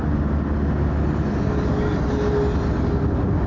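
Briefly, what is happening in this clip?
Car engine and road noise heard from inside the car while driving. The engine note dips briefly.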